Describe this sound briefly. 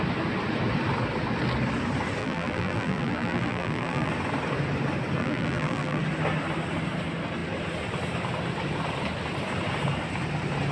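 Electric blower fan in the base of an inflatable advertising column, running steadily to keep it inflated: a loud, even rushing drone with a faint low hum.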